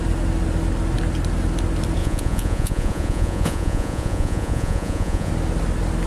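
Steady low hum like an idling vehicle engine, under an even hiss, with a few faint clicks about one and a half to three and a half seconds in.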